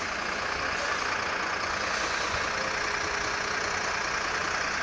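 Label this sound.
vehicle engine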